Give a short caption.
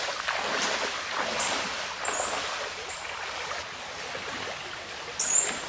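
Shallow stream flowing, with a person wading through it.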